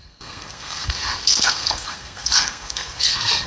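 Dogs play-fighting and vocalising in a few short, high-pitched bursts.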